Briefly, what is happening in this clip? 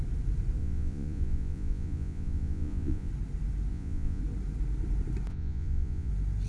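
Outdoor ambience.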